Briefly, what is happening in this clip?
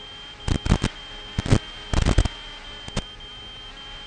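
Small FPV quadcopter's motors and propellers whirring, the pitch wavering as the throttle changes.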